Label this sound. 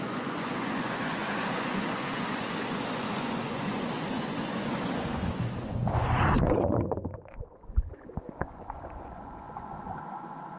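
sea water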